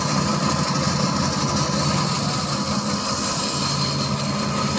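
Large vertical band saw running steadily while wood blocks are fed through its blade, a constant mechanical drone with a hissing high-pitched edge.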